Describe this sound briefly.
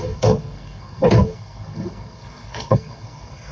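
A utensil knocking and clattering against a wok and cookware on the stovetop: about six separate knocks.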